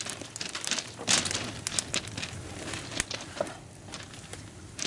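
Open log bonfire crackling and popping, with many sharp snaps and a louder, denser burst of crackling about a second in.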